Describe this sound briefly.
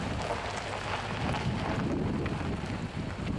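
Steady rough rumble of wind buffeting the camera microphone, with scattered faint crackles.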